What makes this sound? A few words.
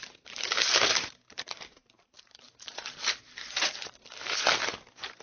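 plastic wrap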